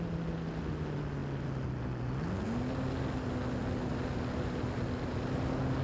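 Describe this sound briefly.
Electric motor and propeller of a radio-controlled Pitts Special model biplane, heard from the onboard camera. Its drone falls and rises with the throttle through aerobatics.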